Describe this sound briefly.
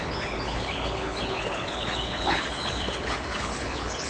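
Small birds chirping and twittering intermittently over a steady low background noise, with a few sharp clicks scattered through.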